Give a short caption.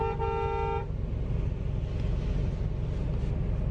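MAZ-206 city bus heard from on board, its engine and road rumble running steadily.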